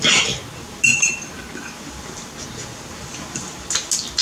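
A metal fork clinks once against a ceramic plate, a sharp click with a short ring about a second in, followed by small clicks near the end.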